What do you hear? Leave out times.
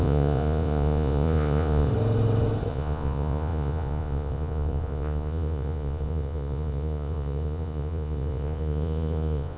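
Motorcycle engine of a 2016 Moto Guzzi V7 II Stone, an air-cooled transverse V-twin, running in slow city traffic.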